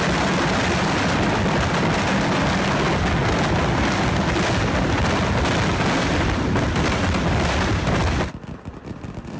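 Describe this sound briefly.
Kerala temple fireworks (vedikkettu): massed ground-level firecrackers going off in an unbroken rapid barrage, so loud they overload the microphone into a solid wall of noise.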